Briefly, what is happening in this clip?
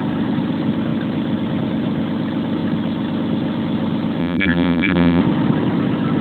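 Volvo 360 excavator's diesel engine idling steadily.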